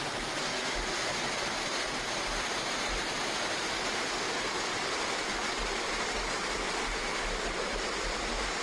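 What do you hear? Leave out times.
Waterfall of about 10 m dropping into a plunge pool: a steady rush of falling water that does not change.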